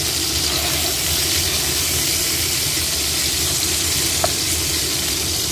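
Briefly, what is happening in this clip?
Pork chop sizzling in hot oil in a nonstick frying pan.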